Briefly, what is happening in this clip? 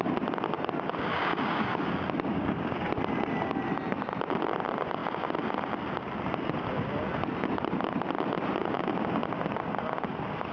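Fireworks display finale: a dense, unbroken barrage of aerial shells bursting and crackling, many detonations overlapping.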